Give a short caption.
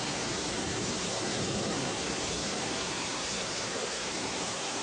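Heavy rain pouring down in a storm, a dense, even roar of water that holds steady throughout.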